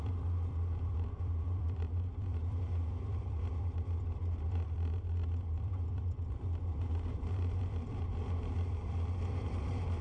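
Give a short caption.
Steady low rumble of a car being driven at steady speed, engine and tyre noise heard from the moving vehicle, with little change in level.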